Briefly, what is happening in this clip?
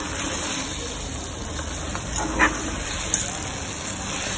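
Thick sweet potato halwa being stirred with a spoon in a kadai, under a steady hiss.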